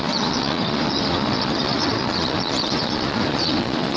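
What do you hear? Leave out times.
Outdoor city ambience.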